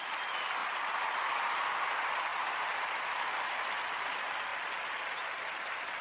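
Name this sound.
applause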